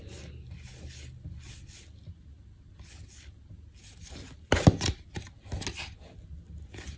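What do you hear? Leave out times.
2024 Topps baseball cards sliding and rubbing against each other as they are flipped through one by one.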